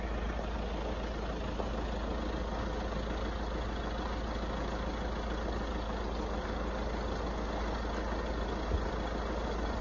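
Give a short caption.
Game-drive vehicle's engine running steadily at low speed, heard from on board.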